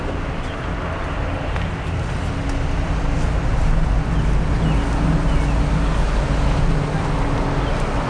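Classic Ford Mustang's engine running at idle: a steady low rumble that grows louder about three to four seconds in.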